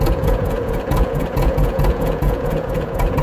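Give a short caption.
A 1939 John Deere Model A's two-cylinder engine idling with the tractor standing still, running in an even, steady beat of exhaust pulses.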